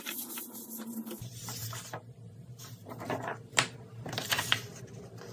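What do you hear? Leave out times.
Paper prints and a plastic-wrapped record sleeve handled and slid over one another: faint, irregular rustling, crinkling and scraping.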